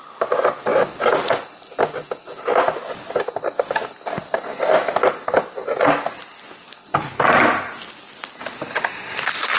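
Scattered light plastic clicks, knocks and rustling as a monitor stand arm is slid into the slots on the back of a monitor. There are a couple of louder rustles, one about seven and a half seconds in and one near the end.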